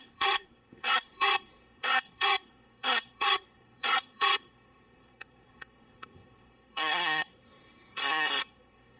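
Recorded zebra calls played back: five evenly spaced pairs of short, high, yelping calls. After three faint clicks about five seconds in, four longer, lower calls follow.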